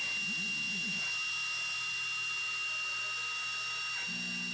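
Mini CNC router's spindle whining steadily at a high pitch while a small end mill cuts carbon steel sheet. Underneath, the machine's axis motors hum, rising and falling in pitch over the first second, then holding steady tones. A louder low hum starts about four seconds in.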